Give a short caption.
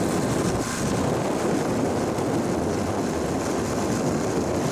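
Steady engine and road noise of a moving vehicle, with a constant hum running underneath.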